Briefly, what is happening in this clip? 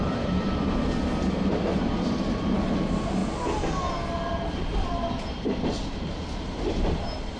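Diesel railcar running on jointed single track, heard from the cab, with a steady low engine hum and repeated clicks of the wheels over rail joints.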